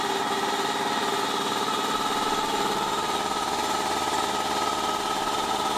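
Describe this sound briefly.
Starkwerk SW 455/10 air compressor with a twin-cylinder pump, running steadily while it fills its tank from empty. It has just been repaired and its check valve refitted.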